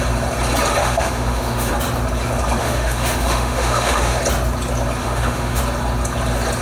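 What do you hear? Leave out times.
Soft, steady water sound from a television playing an aquarium-style fish video, with a low steady hum underneath.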